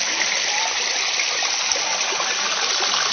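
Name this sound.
stream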